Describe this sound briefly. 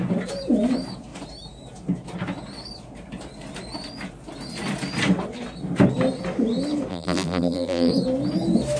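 Domestic pigeons cooing in a loft.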